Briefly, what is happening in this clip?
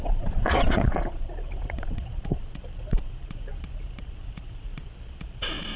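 Underwater sound picked up by a spearfisher's camera.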